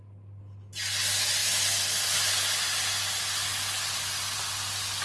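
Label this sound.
frying food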